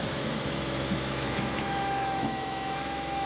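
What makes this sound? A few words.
tractor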